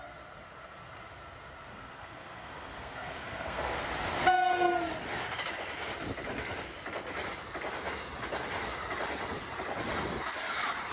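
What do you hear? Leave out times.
Train horn sounding two blasts.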